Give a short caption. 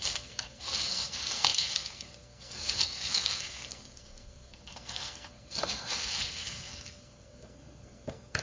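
Crisp fried sweet-potato chips stirred with a spatula in a large metal bowl to coat them evenly in chili seasoning.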